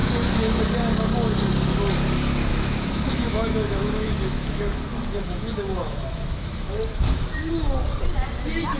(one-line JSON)
{"title": "Nangan Township, Taiwan - In the Street", "date": "2014-10-14 15:49:00", "description": "In the Street, small village", "latitude": "26.16", "longitude": "119.95", "altitude": "9", "timezone": "Asia/Taipei"}